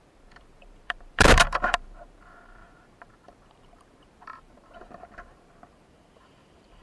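A rubber-band speargun fired underwater. There is a sharp click, then a loud crack about one and a half seconds in as the bands snap forward and launch the shaft, followed by faint clicks and rattles.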